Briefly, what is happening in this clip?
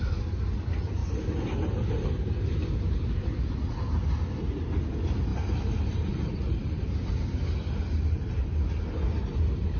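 Freight cars of a long CSX manifest train rolling steadily past close by: a continuous low rumble with wheels clacking over the rail joints and a few louder clanks.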